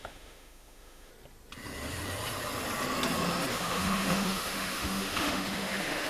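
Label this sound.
model train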